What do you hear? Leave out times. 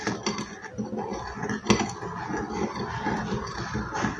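Wooden spoon stirring hot salt water and lime slices in a ceramic bowl: water swishing with many light clicks and knocks of the spoon, including a few sharper knocks.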